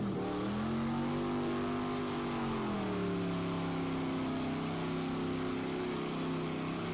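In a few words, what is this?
truck engine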